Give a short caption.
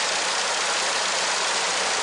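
Combine harvester (ANR460) running steadily under load as it cuts and feeds flattened, lodged rice. The engine and the cutting and threshing machinery make a loud, even din with a steady low hum underneath.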